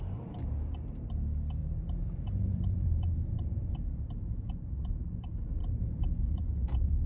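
Car engine and road rumble heard inside the cabin while driving, with the turn-signal indicator clicking evenly, about two to three clicks a second, as the car turns. A single sharper click near the end.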